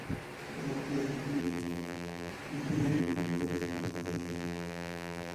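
A man's voice singing unaccompanied in two long, slow phrases with held notes, in a chant-like style.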